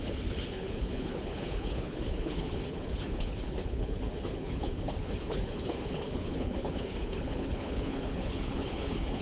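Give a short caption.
Locomotive-hauled passenger train running, heard from an open coach window: a steady rumble of wheels and engine.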